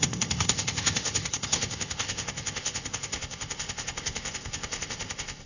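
Air-driven pump of a Brownell BL8AIR air-hydraulic boat jack running, a fast even clatter with a hiss of about thirteen pulses a second as the jack is pumped up under the boat. It stops briefly near the end and starts again.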